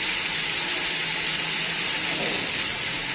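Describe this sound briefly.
Chicken pieces sizzling steadily as they fry in hot ghee in a metal pot, stirred with a metal slotted spoon.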